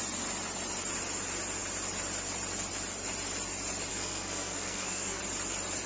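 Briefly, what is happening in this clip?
Engine-driven paddy threshing machine running steadily: a constant machine drone with a low hum and a high whine.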